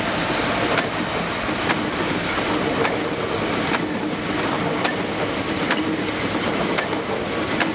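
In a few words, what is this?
freight train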